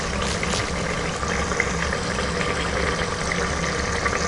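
Bora and chana curry gravy simmering in an open aluminium pressure cooker, bubbling faintly with small pops over a steady low hum, as the gravy thickens and the dish nears done.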